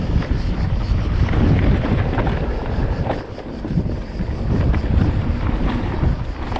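Wind buffeting the microphone and bike tyres rolling over a dirt trail on an electric mountain bike descent. A few short clicks and knocks from the bike come through the steady rush.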